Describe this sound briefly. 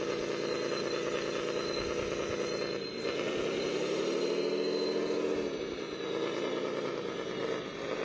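Radio-controlled model wheel loader and excavator working: a steady whine from their electric motors and gearing that sags in pitch and comes back up several times.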